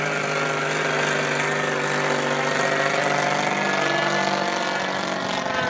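Radio-controlled model airplane flying overhead, its small engine and propeller giving a steady drone whose pitch drifts slowly.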